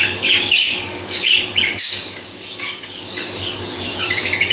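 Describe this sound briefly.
Pet budgerigars chattering in a rapid, continuous stream of high chirps and warbles, the courtship chatter of a pair.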